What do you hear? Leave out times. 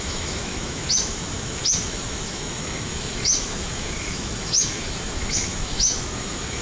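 Tropical forest ambience: a steady high insect drone.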